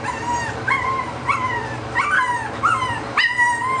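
A nearly five-week-old Boston Terrier puppy crying: a run of short, high-pitched whines, each rising then falling, about two a second, the loudest near the end.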